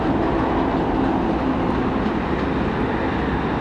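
Train of passenger cars hauled by a BL20GH diesel locomotive rolling away along the track, a steady rumble of wheels on rails that eases off slightly toward the end.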